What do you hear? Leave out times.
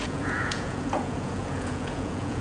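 Egg and crab-masala omelette batter sizzling in hot oil in a nonstick pan, a steady hiss, with a few light clicks of a steel spoon spreading the batter.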